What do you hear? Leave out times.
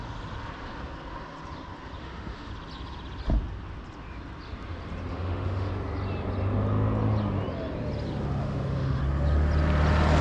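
Wind on the microphone over outdoor ambience.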